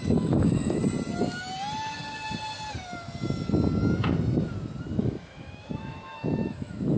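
Small brushless electric motor and three-blade propeller of a cardboard RC model plane whining in flight, its pitch rising about one and a half seconds in, holding, then falling away and shifting again as the throttle and distance change. A gusty low rumble sits under it at the start.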